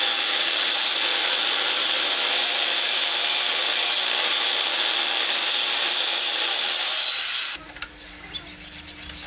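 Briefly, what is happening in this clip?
Portable table saw ripping a narrow strip of wood along the rip fence: a loud, steady hiss of the blade cutting.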